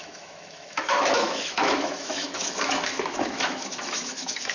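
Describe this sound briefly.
Tap water running into a ceramic sink while hard plastic toy parts knock and clatter in the basin and are scrubbed with a brush. Separate knocks come first.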